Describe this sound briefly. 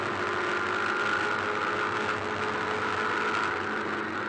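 Ford Puma Cup race car's four-cylinder engine running hard at track speed, heard from inside the stripped, roll-caged cabin.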